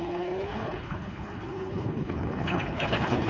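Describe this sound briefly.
Ford Focus WRC rally car's turbocharged four-cylinder engine revving on a gravel stage as the car approaches, getting louder.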